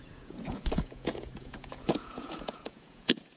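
A short burst of laughter, then scattered small clicks and taps of a phone being handled, with one sharp click near the end.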